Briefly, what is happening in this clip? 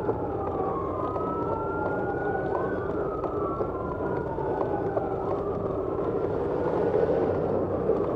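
An emergency-vehicle siren wailing.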